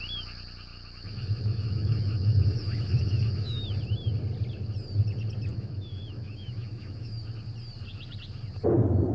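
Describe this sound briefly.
Natural outdoor ambience of birds chirping.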